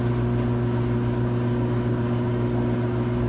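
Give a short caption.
Commercial microwave oven running, a steady low electrical hum over a fan-like whir.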